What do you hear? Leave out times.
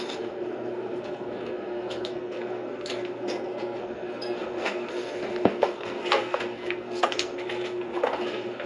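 Scattered knocks, clicks and clatter of hard objects being handled at a kitchen sink, over a steady mechanical hum.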